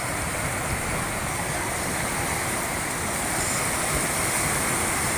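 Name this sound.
ocean waves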